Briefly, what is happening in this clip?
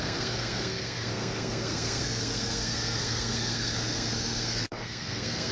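John Deere combine harvesting standing corn, heard close up at the corn header: engine and header running steadily with a low hum over a dense mechanical hiss.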